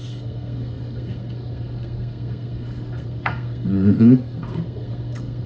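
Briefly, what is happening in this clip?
Eating sounds: a spoon and chopsticks giving a few light clicks against a plate of fried rice, over a steady low background hum.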